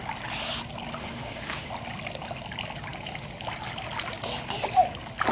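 Pool water lapping and trickling around a baby swimming and floating, with one louder splash from its kicking legs near the end.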